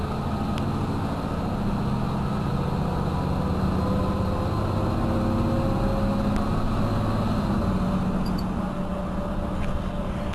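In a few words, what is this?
bus engine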